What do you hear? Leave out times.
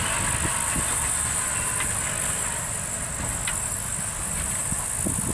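A dump truck driving away over rutted, muddy ground, its diesel engine running with a low rumble that fades as it goes. A few knocks from the body sound as it rolls over the bumps.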